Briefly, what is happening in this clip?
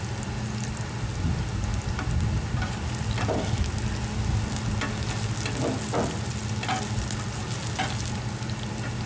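Seafood and green onion pancake (haemul pajeon) sizzling as it fries in oil on a griddle, over a steady low hum.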